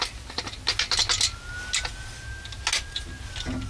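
Hard plastic parts of a paint edger clicking and knocking as the roller head is handled and the lock pushed into place: a scatter of small clicks, with one sharper snap about three seconds in.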